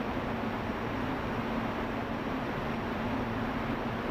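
Steady factory background noise: an even rush with a low hum, unchanging throughout.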